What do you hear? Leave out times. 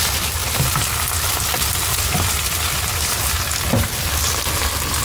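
Batter-coated napa cabbage leaves sizzling in oil in a nonstick frying pan, with a few sharp clicks as a wooden spatula presses and turns them.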